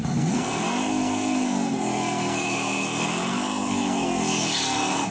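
A 383 small-block Chevy V8 in a drag-race Chevrolet Nova revving hard through a burnout while the rear tyres spin in smoke. The revs climb sharply about half a second in, waver up and down while held high, then drop off suddenly near the end.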